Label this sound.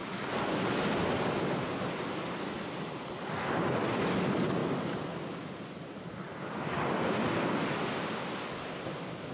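ocean waves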